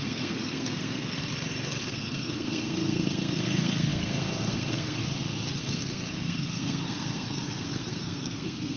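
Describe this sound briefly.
Outdoor background of indistinct voices and passing motor traffic that swells a few times, over a steady high-pitched whine.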